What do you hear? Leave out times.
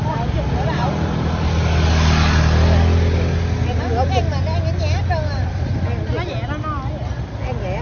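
Busy street-market ambience.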